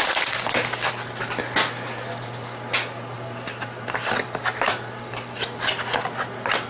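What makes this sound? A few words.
card pack wrapper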